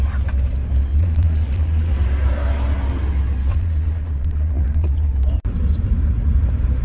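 Inside a moving taxi: a steady low rumble of the car's engine and tyres on the road, with scattered faint clicks. The sound briefly cuts out about five and a half seconds in.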